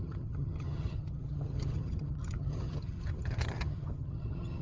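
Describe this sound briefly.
Steady low rumble of surf and wind on a body-worn camera, with a few short scrapes and clicks from hands handling a plastic minnow plug and its treble hooks.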